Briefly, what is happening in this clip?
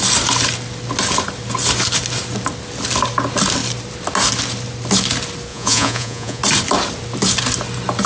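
A hand mixing sliced bitter melon in a dry spice-and-cornflour marinade in a stainless steel pot: soft, irregular rustling and patter of the coated pieces, with a few sharper knocks against the pot.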